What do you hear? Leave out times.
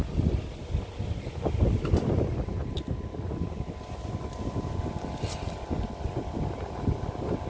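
Wind buffeting a phone's microphone: an uneven, gusty low rumble that rises and falls throughout, with a faint steady tone underneath.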